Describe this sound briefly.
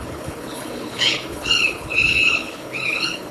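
Eating sounds.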